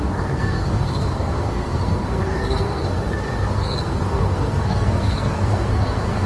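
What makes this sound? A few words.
chirping animal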